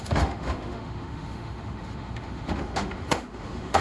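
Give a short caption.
Heil 5000 rear-loader garbage truck working at the curb: its diesel runs steadily while plastic yard-waste carts clank against the rear and the cart tipper dumps them, with two short air hisses along the way.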